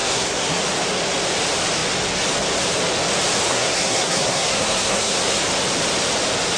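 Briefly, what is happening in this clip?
Hurricane-force wind blowing loudly and steadily, with the gusts buffeting the microphone.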